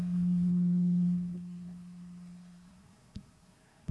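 A low steady hum from the stage sound system, swelling to its loudest about a second in and then fading away over the next two seconds, with a faint click near the end.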